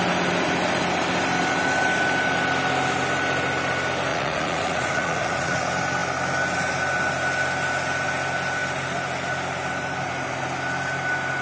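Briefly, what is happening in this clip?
New Holland 6010 tractor's diesel engine running steadily under load as it pulls a seven-tyne chisel plough through dry soil, with a steady high whine over the engine note.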